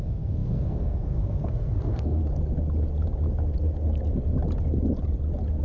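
Steady low rumble of wind and water noise around a bass boat on the river, with a few faint clicks.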